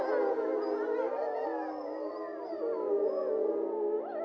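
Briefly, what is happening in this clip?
A pack of gray wolves howling in chorus. Many voices overlap, rising and falling, with quick yelping glides among the long howls.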